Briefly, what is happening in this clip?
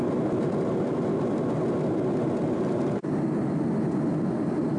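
Steady cabin noise of an Airbus A330-300 airliner in cruise: an even rush of airflow and engine drone heard from inside the cabin at a window seat.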